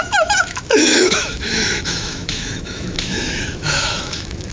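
A man's rhythmic laughter trails off within the first second and ends in a sharp, breathy gasp. After that only a steady background hiss remains.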